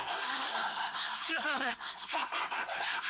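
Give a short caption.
Several people laughing and snickering over one another.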